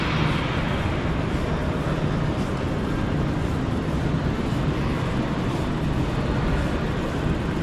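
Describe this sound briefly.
Bicycle rolling across a station concourse: a steady rumble from the tyres and frame picked up by the bike-mounted camera, over a faint steady hum.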